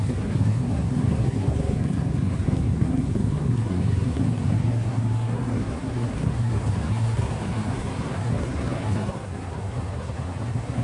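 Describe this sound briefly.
Heavy rain pouring down on the street, a dense steady hiss, with a low steady rumble of idling motorcycle tricycles underneath.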